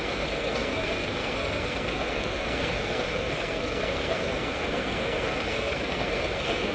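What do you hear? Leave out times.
Steady city street traffic at a busy intersection: car and van engines idling and passing.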